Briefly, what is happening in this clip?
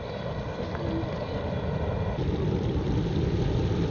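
Outdoor propane fryer burner running with a steady rush under a large pot of hot oil, the oil bubbling around frying cornmeal-battered fish.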